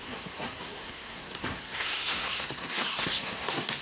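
Paper rustling and light taps as a picture book is handled, with short rustles about two and three seconds in.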